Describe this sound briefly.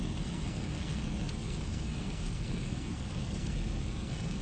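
Steady low rumble of a car driving on a wet road, heard from inside the cabin, with a fainter hiss above it.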